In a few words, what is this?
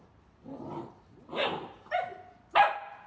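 dog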